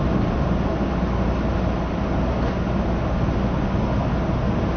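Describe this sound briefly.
An MBTA Red Line subway car running, heard from inside the car: a steady rumble with a faint steady whine and a few light clicks.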